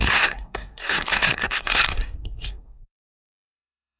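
Scraping, rustling noise in about five strokes over three seconds, then cutting off suddenly.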